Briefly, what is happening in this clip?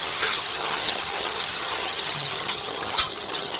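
Fuchka (pani puri) dough rounds deep-frying in a kadai of oil.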